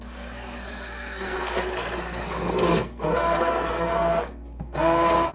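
Handheld immersion blender motor whirring as its blade churns butternut squash soup in a stainless steel pot, puréeing it. It switches on just after the start, gets louder over the first few seconds, and cuts out briefly about three seconds in and again around five seconds before running on.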